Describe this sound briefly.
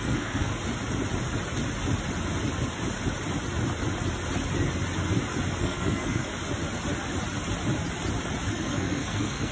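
Rainwater gushing from a drain pipe outlet and splashing onto wet ground in heavy rain: a steady rushing, splashing noise.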